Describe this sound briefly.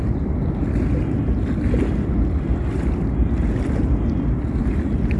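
Wind rumbling steadily on the microphone at the edge of a wide river, with faint splashes of river water lapping at the bank.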